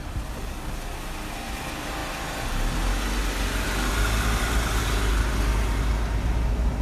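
Car driving, heard from inside: engine and road noise, with a low rumble that grows louder about two and a half seconds in.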